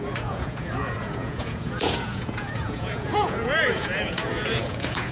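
A single sharp crack of a pitched baseball striking, about two seconds in, with a much smaller click a few seconds later. Faint voices call out in the background between them.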